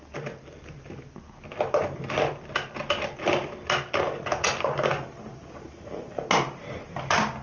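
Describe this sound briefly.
Hard plastic clicking, clacking and knocking as the clear plastic tank of a The Trash Pack Sewer Truck toy is handled and turned by hand.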